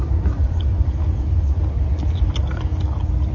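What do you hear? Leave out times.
Outdoor background with a steady low rumble.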